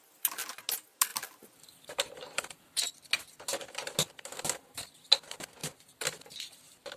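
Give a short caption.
Small plastic Exin Castillos building bricks clicking and clattering as they are handled and pressed into place on a toy castle, in many irregular taps.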